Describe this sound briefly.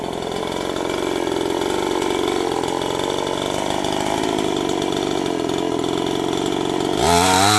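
Chainsaw running at lower speed.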